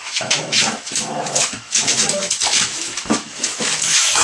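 Two dogs play-fighting, a pit bull and a young puppy, making short dog vocalizations over a run of quick, irregular scuffling clicks and knocks.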